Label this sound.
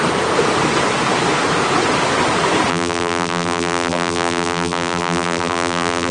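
flowing water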